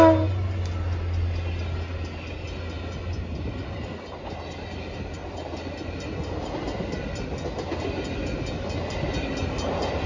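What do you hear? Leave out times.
Passenger train led by a Via Rail F40PH-2D diesel locomotive passing a level crossing.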